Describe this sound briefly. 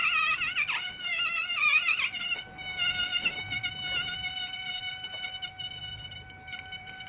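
Handheld rotary carving tool with a burr, whining at high speed as it cuts ngọc am wood.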